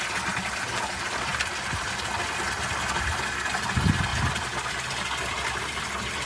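A thin stream of water from a wall spout splashing steadily into a water-filled stone basin, with a brief low bump about three and a half seconds in.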